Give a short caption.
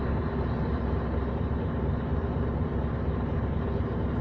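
Scania V8 diesel truck engine running steadily while the truck creeps along at low speed, heard from inside the cab.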